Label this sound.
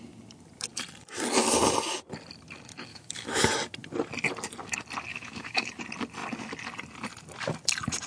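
eating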